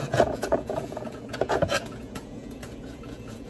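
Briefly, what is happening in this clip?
Cut plastic bottle being handled and flexed.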